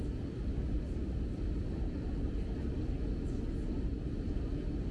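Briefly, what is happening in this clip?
Airliner cabin noise from a window seat beside the engine: a steady low rumble of jet engines and airflow during the approach descent.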